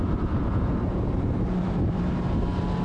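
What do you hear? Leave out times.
Motorcycle engine running hard at speed, heard from on the bike, its note climbing slowly as it accelerates, under a constant rush of wind on the microphone.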